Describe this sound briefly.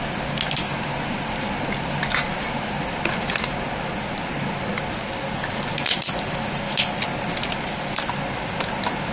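Pliers and fingers breaking apart a laptop charger's circuit board and transformer: scattered sharp clicks and snaps of plastic and metal parts at irregular intervals.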